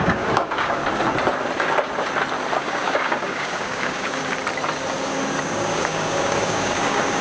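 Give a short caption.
Cat 245B excavator's diesel engine running steadily while rock clatters and knocks in its bucket.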